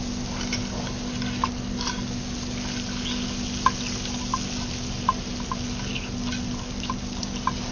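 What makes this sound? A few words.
frying pan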